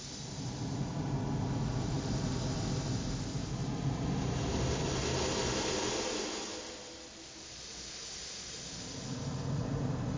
space breathing
This is one of my breakbeats put through Paul's Extreme Soundstretch ! End result sounds like outer space stuff, kinda edge to it, put your own effects on this, for use in all kinds of your creative projects. Hope you enjoy :)
aliens, equipment, alien, suit, canyon, inhale, vocal, human, air, gravity, prison, exploration, cave, voice, astronaut, horror, chamber, oxygen, breathing, torture, reverb, space, explore, breath, outer, exploring, exhale, gasp